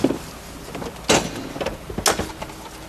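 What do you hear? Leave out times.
Clicks and clunks of a 2001 Toyota RAV4's rear seat being tipped up and unlatched from its floor anchors, with metal latches snapping and the plastic-backed seat knocking against the frame.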